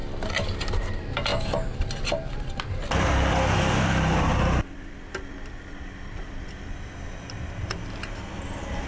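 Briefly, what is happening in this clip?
Sharp metal clicks and taps of hand tools working on a moped carburetor, over the steady hum of an engine running in the background.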